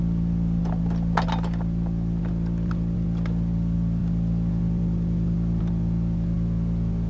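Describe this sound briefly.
Steady low electrical hum, with a few light metallic clicks and clinks from the MG 34's feed cover and ammunition belt being handled during loading.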